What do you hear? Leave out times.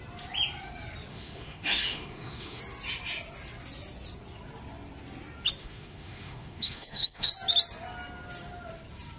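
Minivet (mantenan) singing.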